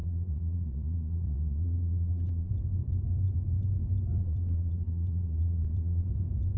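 Car cabin noise while driving: a loud, steady low rumble of engine and road. It starts suddenly and cuts off suddenly at the end.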